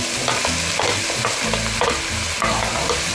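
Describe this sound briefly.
Onions and bell peppers frying in oil in a hot pot, sizzling steadily, as sliced carrots are tipped in from a wooden board and the mix is stirred with a wooden spoon, giving scattered clicks and knocks.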